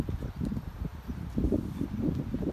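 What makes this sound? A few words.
wind noise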